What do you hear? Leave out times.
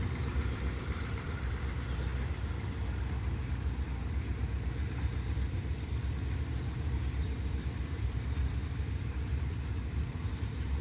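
Passenger coaches of a train rolling past on the track.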